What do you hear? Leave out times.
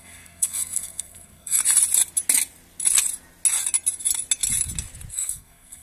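Small metal hand spade chopping and scraping into dry, stony soil.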